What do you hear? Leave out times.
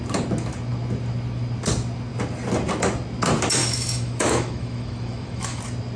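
Glass soda bottles being uncapped with a bottle opener and handled on a stainless steel counter.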